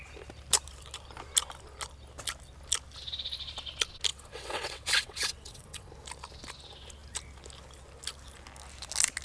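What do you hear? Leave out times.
Someone eating: irregular crunching and chewing with many sharp clicks, over a steady low hum.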